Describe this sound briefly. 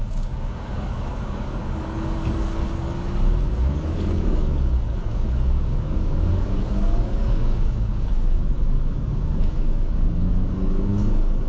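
A small, loud sports car driving, its engine and road noise making a steady low rumble.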